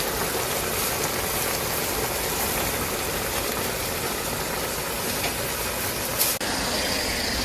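Pan of jjajang tteokbokki simmering in thick black-bean sauce: a steady bubbling hiss over a low rumble, with a brief break about two-thirds through.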